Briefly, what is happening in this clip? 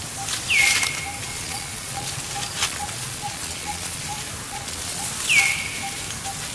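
Outdoor animal calls.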